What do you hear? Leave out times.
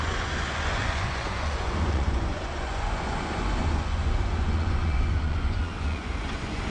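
Heavy buses and cars passing close by on a city road.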